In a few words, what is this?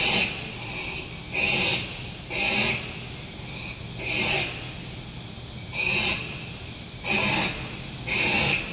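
barn owl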